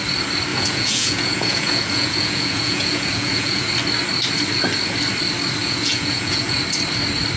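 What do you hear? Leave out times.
Crickets and other night insects trilling steadily in a high, finely pulsing chorus.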